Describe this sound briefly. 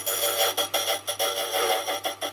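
Silca Super Special key-cutting machine cutting a key: the motor hums steadily while the newly replaced, very sharp cutter chatters rapidly against the key blank as the carriage is moved along.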